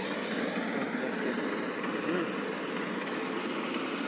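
Walk-behind paddy reaper with a 4.5 HP petrol engine, running steadily under load as it cuts rice.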